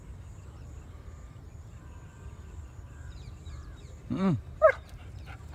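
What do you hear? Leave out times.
Young German shepherd barking at a waved stick.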